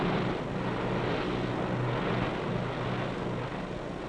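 A steady low hum with a broad hiss over it, slowly fading.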